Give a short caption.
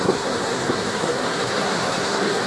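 River ferry under way: a steady low engine hum under the rush of water along the hull, with wind buffeting the microphone.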